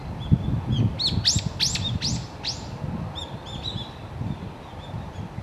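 Small songbirds calling. About half a second in comes a quick run of five or six sharp calls, each sweeping steeply down in pitch, with soft short high chirps scattered before and after.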